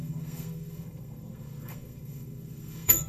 piano strings played with sticks in an open living space constructed by rolf tepel. nearby a martial arts group rehearsing movements
soundmap nrw - social ambiences and topographic field recordings